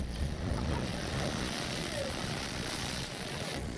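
Ocean surf breaking and washing over rocks as a steady loud rush, with wind buffeting the microphone.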